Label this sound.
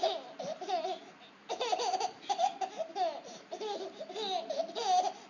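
baby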